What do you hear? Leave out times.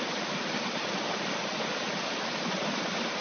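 Mountain stream running over rocks and small cascades: a steady, unbroken rush of water.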